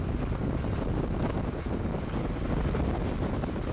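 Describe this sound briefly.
Steady rush of car tyres on a wet road mixed with wind noise, heard from a moving car.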